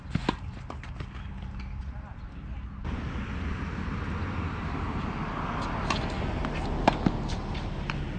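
Tennis ball being struck by rackets and bouncing on a hard court during a groundstroke rally. There are sharp pops about half a second in and several more between six and seven and a half seconds, the loudest around seven seconds. Under them, a steady background rush grows louder about three seconds in.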